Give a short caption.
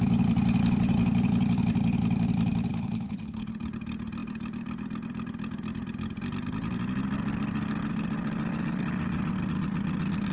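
Engine and propeller of a large radio-controlled scale model of a Mitsubishi A6M Zero running at high revs, with a loud, steady drone.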